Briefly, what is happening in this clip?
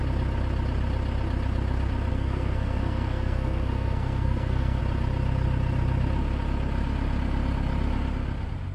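Truck crane's engine running steadily, driving the hydraulic pump as the outrigger control valve levers are worked.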